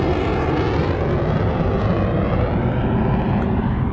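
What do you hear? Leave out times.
Jet aircraft flying over, with loud, continuous jet engine noise. It grows fuller.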